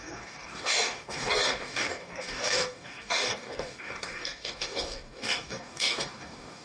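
Dishes and cutlery clinking and clattering in irregular bursts, about half a dozen, the loudest about half a second in and near the end.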